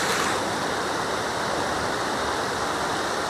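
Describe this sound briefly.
Water rushing over a low concrete weir: a steady, unbroken rushing hiss of white water spilling down the spillway.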